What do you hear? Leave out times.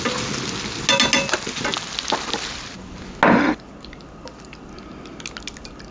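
Cream sauce simmering in a frying pan while pasta is stirred with chopsticks.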